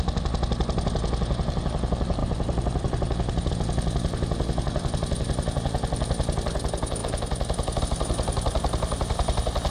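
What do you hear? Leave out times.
Two-blade military utility helicopter's rotor and turbine running steadily in flight.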